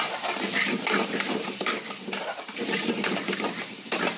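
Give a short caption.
Curry frying and sizzling in a metal frying pan over a gas burner as it is stirred, with a quick, irregular run of sharp clicks and scrapes against the pan.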